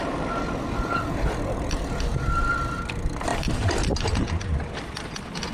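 Magnum Metro X cruiser e-bike rolling and slowing, with tyre and wind rumble and a thin, on-and-off squeal from the brakes, which still squeak a little. About three and a half seconds in there is a cluster of knocks and rattles as the bike rolls off the pavement onto grass, followed by scattered light clicks.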